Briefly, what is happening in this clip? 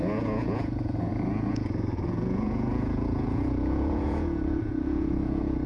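Yamaha dirt bike engines running hard on a hill climb. The revs rise and fall a few times as the rider works the throttle and shifts.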